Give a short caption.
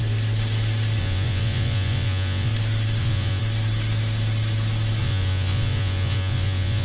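Diced duck meat and vegetables sizzling in a steel wok, with a metal spatula scraping and clacking against the wok in a few short bouts of stirring.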